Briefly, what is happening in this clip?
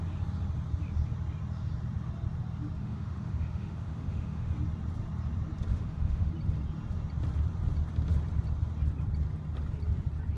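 IC CE300 school bus's DT466E diesel engine running as the bus drives, heard from inside the cab, with scattered small rattles and clicks.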